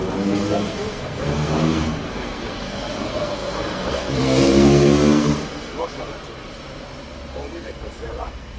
venloer / simrockstr. - street sounds
sounds at the street corner